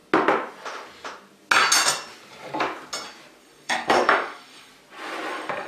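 Kitchen clatter: a handful of sharp knocks and clinks as a plate holding a raw chicken and a wooden cutting board are set down and moved on a wooden tabletop.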